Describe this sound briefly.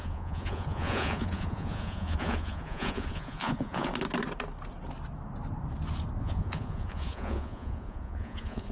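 A plastic bucket lid being pried off and the plastic bag inside pulled back: scattered clicks, scrapes and crinkling of plastic, over a steady low rumble.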